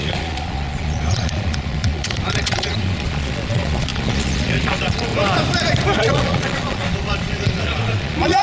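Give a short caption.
Outdoor football pitch sound: players' shouts and calls.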